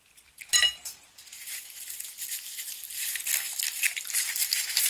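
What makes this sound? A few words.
nori sheet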